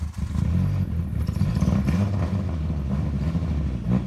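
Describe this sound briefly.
Mitsubishi Eclipse's turbocharged four-cylinder engine revving hard, the revs climbing and falling again and again on a stationary launch attempt while the tyres spin on the grass.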